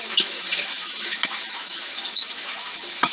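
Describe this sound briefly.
Computer mouse button clicking, about a dozen sharp clicks that come singly and in quick pairs.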